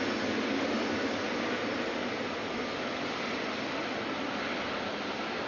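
Boeing 777F's GE90 turbofan engines running at taxi thrust: a steady jet rush with a faint whine, easing slightly as the freighter rolls past and away.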